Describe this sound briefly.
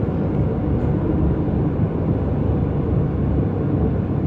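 Passenger train running, heard from inside the carriage: a steady rumble and hum.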